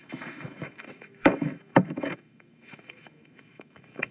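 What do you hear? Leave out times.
A few knocks and clicks with faint rustling between them.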